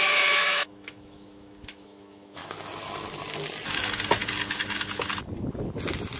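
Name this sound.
arc welder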